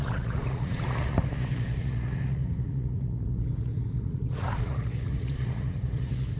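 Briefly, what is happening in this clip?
A steady low motor drone.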